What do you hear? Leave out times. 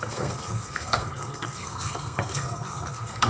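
Wooden spatula stirring and scraping a thick, simmering chicken and potato curry in a metal wok, with a few sharp knocks against the pan.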